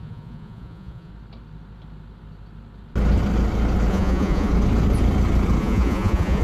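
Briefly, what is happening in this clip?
Heavy machinery running at a distance.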